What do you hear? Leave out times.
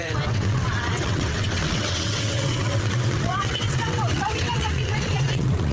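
Jeepney engine and road noise heard from inside the open-sided passenger cabin while riding, a loud, steady low rumble.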